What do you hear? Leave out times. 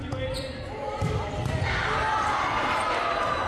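Volleyballs being hit and bouncing on a hardwood gym floor, with players and spectators calling out and chattering, all echoing in a large gymnasium.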